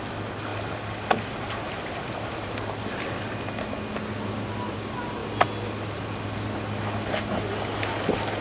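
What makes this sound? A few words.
hum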